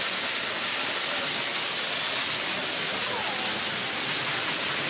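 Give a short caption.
Steady rush of falling water, an even hiss without pauses or rhythm.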